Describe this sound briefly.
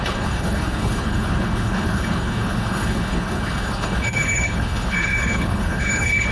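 Mercedes-Benz Atego 1524 skip-loader truck reversing.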